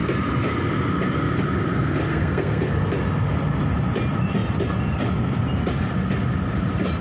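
Bangladesh Railway passenger coaches passing at speed close by, the wheels clattering over the rail joints in a steady, loud run of clicks and rumble.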